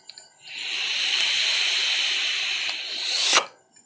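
A steady hiss of air lasting about three seconds. It builds up gradually, then flares louder for a moment and cuts off suddenly.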